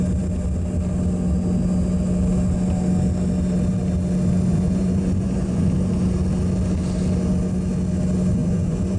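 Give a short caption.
Steady engine noise inside the cabin of an Embraer 145, its rear-mounted Rolls-Royce AE 3007 turbofans running at low power as the jet rolls out and taxis after landing, with a steady low hum throughout.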